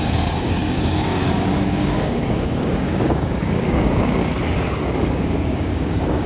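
Steady low rumble of a car's engine and tyres while driving, heard from inside the car.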